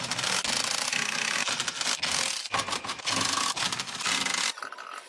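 DeWalt XR cordless impact driver hammering as it undoes the sump bolts. It runs in two long stretches with a short break about two and a half seconds in, then stops about a second before the end.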